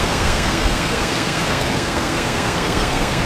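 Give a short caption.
Heavy rain falling steadily.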